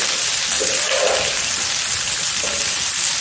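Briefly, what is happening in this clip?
Potato and eggplant pieces frying in oil in a non-stick pan, sizzling steadily while a metal spoon stirs and scrapes them.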